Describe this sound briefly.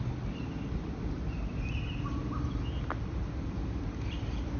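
Outdoor ambience.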